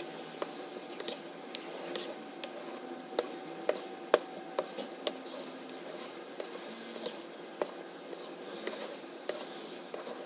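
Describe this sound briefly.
Wooden spatula folding airy egg-white sponge batter in a stainless steel bowl: soft wet squelching with the spatula knocking and scraping against the metal side.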